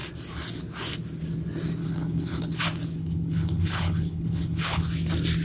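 Cardboard baseball cards being thumbed through and slid off a stack: soft scraping rustles, with a few sharper swishes about three, four and five seconds in. A faint steady low hum runs underneath.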